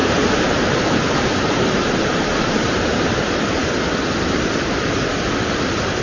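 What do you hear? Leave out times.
Fast-flowing glacial river.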